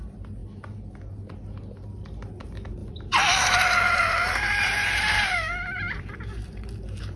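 Air rushing out of a balloon's neck: a sudden loud hiss with a squealing tone that lasts about two and a half seconds and wavers upward near the end before fading. Faint handling ticks come before it.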